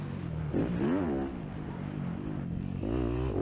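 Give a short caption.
Motocross dirt bike engine revving hard and backing off again and again through a lap, its pitch climbing and falling with each burst of throttle and gear change, with brief drops where the throttle is shut for corners.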